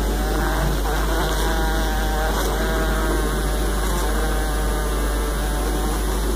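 A fly caught in a spider web buzzing its wings as it struggles: a faint, wavering buzz that comes and goes in fits and weakens near the end.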